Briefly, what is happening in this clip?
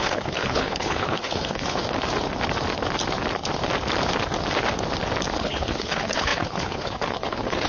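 Wind buffeting the microphone of a camera riding on a horse moving fast through shallow water, with the hooves splashing in many short sharp bursts.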